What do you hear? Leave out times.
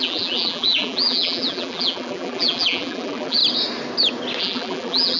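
Young chickens peeping.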